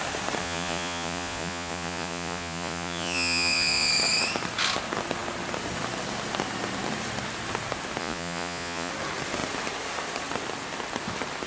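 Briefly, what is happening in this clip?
Steady rain falling on a flooded street, with cars swishing through the standing water.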